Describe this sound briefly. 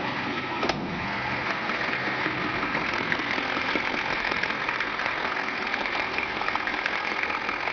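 A 7.3 IDI V8 diesel swapped into a 1979 Ford F250 idling steadily just after a cold start, with a rapid, even clatter.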